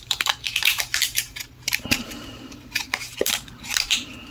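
Crisp crinkling and clicking of a clear plastic coin flip as fingers pry a coin out of it, in two clusters of quick clicks: one about half a second in and another near the end.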